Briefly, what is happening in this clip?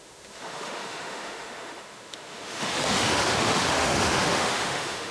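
Sea waves washing ashore.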